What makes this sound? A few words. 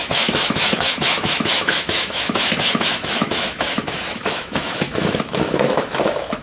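balloon pump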